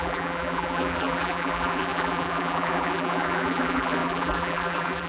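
Light box truck driving past on a dirt road: its engine and tyres swell to their loudest about halfway through, then fade as it moves away.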